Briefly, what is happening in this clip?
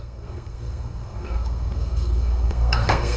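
A kitchen knife slicing through a soft sponge fruit cake, the blade clicking and knocking against the plate now and then.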